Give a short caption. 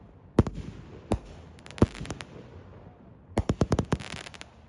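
F'N Mint firework firing a rapid barrage of sharp pops and crackling bursts overhead.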